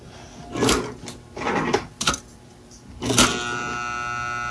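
Prewar Lionel Scout toy steam locomotive under test on track power: a few sharp clicks, then a louder click about three and a half seconds in, after which a steady electrical buzz from the powered engine runs on. The engine's E-unit reversing unit is cycling.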